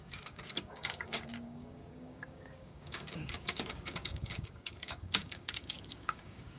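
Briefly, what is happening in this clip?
Steel lug nuts being worked off the wheel studs with a breaker bar and socket: a long string of sharp metal clicks and clinks, a few of them ringing briefly like a ping, coming in flurries.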